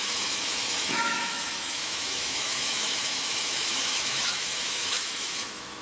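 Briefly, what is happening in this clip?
Pneumatic piston filling and capping machine running, with a steady hiss of compressed air.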